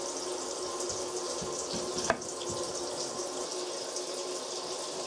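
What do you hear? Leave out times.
Kitchen knife cutting potato and raw chicken on a wooden cutting board, knocking against the board a few times, over a steady rushing noise with a hum.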